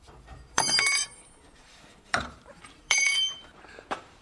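Aluminium side-bar mounting clamps clinking onto other metal parts as they are dropped, twice, about one and three seconds in, each strike ringing briefly, with a shorter knock between them.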